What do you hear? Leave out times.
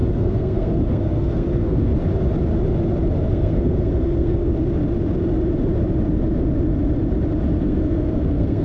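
Motorcycle on the move at a steady pace: engine running under rushing wind noise, the engine note drifting slightly up and down.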